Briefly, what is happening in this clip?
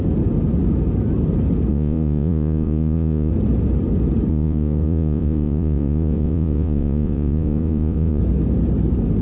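Steady low rumble of an Airbus A320's jet engines heard inside the cabin from a seat over the wing, as the airliner moves along on the ground.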